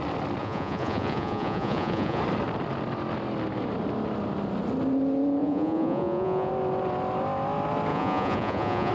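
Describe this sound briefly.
V8 engine of a 1966 Corvette B Production race car at racing speed, heard from the cockpit. The revs climb and fall through the gears.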